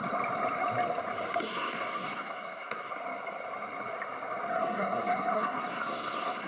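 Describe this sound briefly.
Scuba divers breathing through their regulators underwater.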